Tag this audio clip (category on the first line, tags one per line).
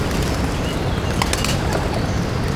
Sound effects > Animals
Outdoor
Shotgun-mic
June
Albi
Early-morning
France
2025
Sunday
City
MKE600
Morning
81000
Occitanie
Hypercardioid
Tarn